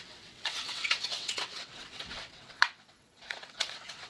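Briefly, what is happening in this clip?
Packaging of a rugged iPod case being handled and pulled apart: irregular crinkling and rustling with sharp plastic clicks.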